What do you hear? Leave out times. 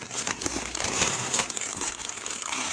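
Rustling and crinkling close to the microphone, with scattered clicks.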